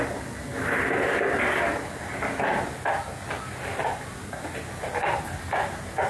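Spin mop worked in its plastic bucket, a brief swishing whirr, then the mop pushed across a tiled floor with a string of short knocks and swishes.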